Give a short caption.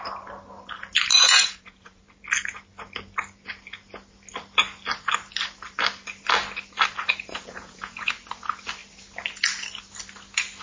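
Metal spoon clinking and scraping against a ceramic bowl in short, sharp strokes, with close-up chewing of food.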